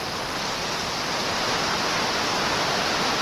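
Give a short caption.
Torrential rain pouring down, driven by strong wind, as a steady dense hiss.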